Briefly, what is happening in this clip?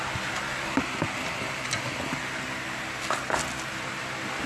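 Scattered sharp knocks and taps of shoes being handled and set down close to the phone.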